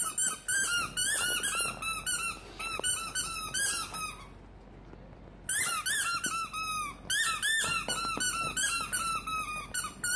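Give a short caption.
Squeaky rubber fire-hydrant dog toy being chewed by a small dog.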